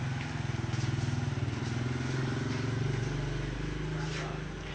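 Honda Beat single-cylinder automatic scooter engine idling steadily. A deeper low hum joins about three seconds in.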